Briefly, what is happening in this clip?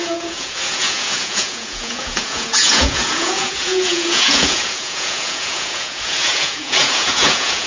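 Thin plastic wrapping bag crinkling and rustling as it is pulled and bunched off an espresso machine.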